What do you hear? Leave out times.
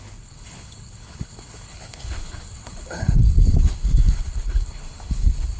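Steady high-pitched insect chirring over a faint low rumble.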